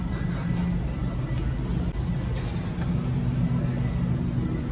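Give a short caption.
Steady low rumble and hum of a big store's interior, with faint voices in the background.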